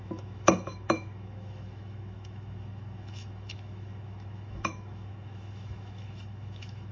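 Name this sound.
kitchen utensils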